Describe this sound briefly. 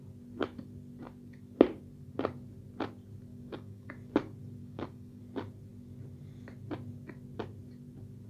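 Close-up chewing of crunchy edible clay.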